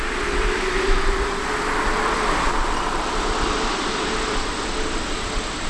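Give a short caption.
Jet engines of an Airbus A350-1000, its Rolls-Royce Trent XWB-97 turbofans, running with a steady low rumble and a held whine.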